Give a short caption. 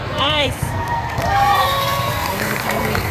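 Indoor volleyball rally in a large hall of courts: a steady babble of voices and shouts, broken by sharp hits of the volleyball.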